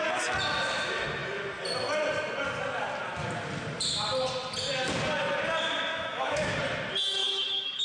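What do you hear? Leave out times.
A basketball bouncing on a hardwood gym floor during play, with voices calling out over it in an echoing hall.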